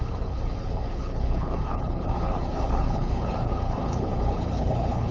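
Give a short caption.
Steady low rumble of distant engines.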